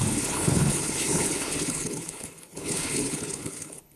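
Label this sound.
sewing machine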